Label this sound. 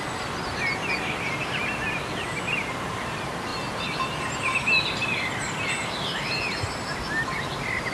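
birds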